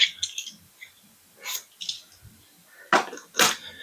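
Small clicks and taps from a die-cast toy car being handled and lifted off its display stand, with two sharper clicks about half a second apart a little after three seconds in.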